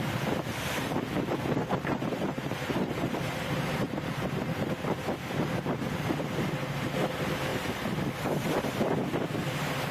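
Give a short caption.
Wind buffeting the microphone on a boat under way, over water rushing past the hull and the steady hum of the boat's motor.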